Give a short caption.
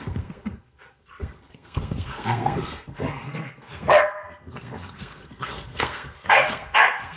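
Dogs play-fighting.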